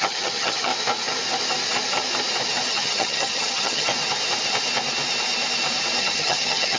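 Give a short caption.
Electric drill in low gear turning a hole saw for metal through the bus's steel sheet: a steady grinding screech of the saw's teeth cutting steel.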